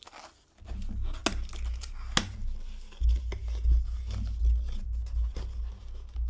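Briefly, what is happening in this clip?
Cardboard retail box being handled and opened by hand.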